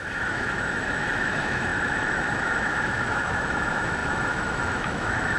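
Steady background noise: an even hiss with a thin high whine and no distinct events, apart from one faint tick about five seconds in.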